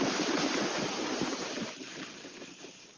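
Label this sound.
footsteps in snow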